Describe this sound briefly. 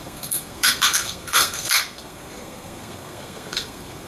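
Crab leg shell being cracked and snapped apart by hand.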